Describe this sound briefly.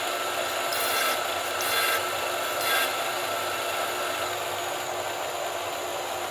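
Milling machine cutter facing a flat metal plate.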